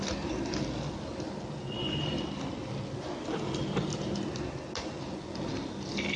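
Plastic basket wire rustling and clicking as it is pulled tight and wrapped around a basket handle, over a steady low hum. There is one sharp click about four and a half seconds in and a brief squeaky scrape near the end.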